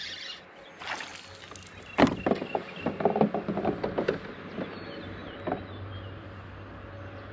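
Rod and reel handling on a fishing kayak as a bass is hooked: a sharp knock about one and a half seconds in, then a quick irregular run of knocks and rattles for about two seconds, with one more knock later. A faint low steady hum comes in during the second half.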